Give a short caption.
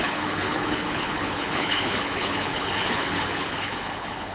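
Diesel locomotive BB 67569 and its RRR push-pull coaches rolling slowly past, wheels clicking over rail joints and points. A steady low engine hum sits under the clicks.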